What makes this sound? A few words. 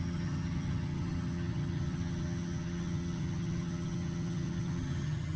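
car engine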